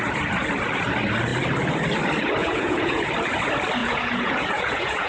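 Fountain water jets splashing into the basin: a steady, even rush of falling water. Faint voices come through it around the middle.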